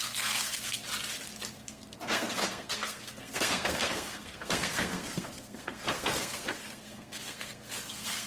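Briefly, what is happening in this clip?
Brown paper takeout bag being crumpled and handled.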